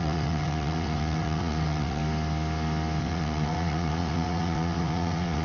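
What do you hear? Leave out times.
Small Hangkai 3.6 hp outboard motor running steadily at full throttle.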